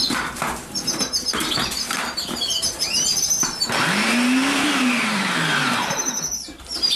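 Small electric food processor chopping broccoli, peas and apple: a few short knocks and pulses in the first half, then the motor runs for about three seconds, its hum rising as it spins up and falling as it stops. Canaries chirp in the background.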